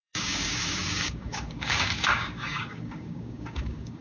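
A knife cutting through a raw head of cauliflower on a wooden cutting board. It opens with about a second of hiss-like noise, then crisp cracks and snaps, the loudest a single sharp crack a little past two seconds in, and then faint scattered ticks.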